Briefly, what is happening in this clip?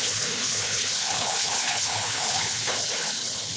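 Onions and masala paste sizzling in a hot pan just after a splash of water goes in, with metal clinks and scrapes of stirring.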